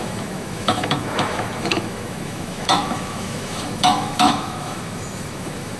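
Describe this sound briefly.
Irregular sharp metallic clicks and ticks as a screw-type press tool squeezes a universal joint's bearing caps into the yoke.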